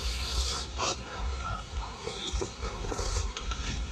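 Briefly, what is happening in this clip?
Close-up eating sounds of a man taking beef intestine soup from a spoon: slurping, breathing through the nose and small mouth clicks.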